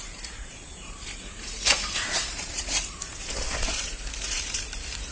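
Dry leaf litter rustling and crackling in short, scattered bursts, with a denser stretch of rustling a little past the middle, as it is disturbed underfoot and by a stick and a moving monitor lizard.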